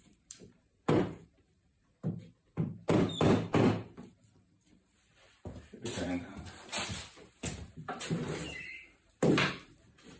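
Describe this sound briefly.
Sharp knocks on a wooden chair frame as the back rail of an oak chair is tapped and pressed down onto its freshly glued spindles, in short clusters, the loudest a quick run of about five knocks late on, with softer rubbing and handling between. The rail is not seating fully: the glue is starting to dry.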